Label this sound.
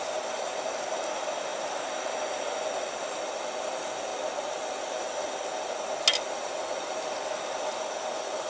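ladle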